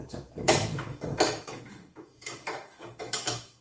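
Irregular clicks, knocks and rattles of small parts around the needle plate of a portable computerized embroidery machine being worked loose and taken out by hand.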